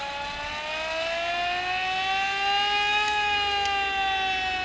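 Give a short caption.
A siren wailing.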